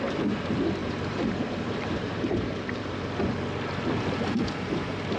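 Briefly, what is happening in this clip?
Choppy water slapping irregularly against a small boat's hull, with wind buffeting the microphone.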